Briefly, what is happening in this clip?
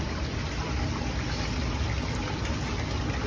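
Decorative garden fountains trickling and splashing water steadily.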